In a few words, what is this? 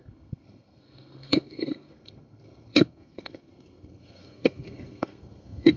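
pickaxe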